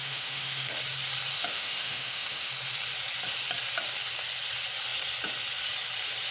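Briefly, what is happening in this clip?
Ground beef patties sizzling in a stainless steel skillet, with scattered clicks and scrapes of a slotted metal spatula as the browned patties are turned over.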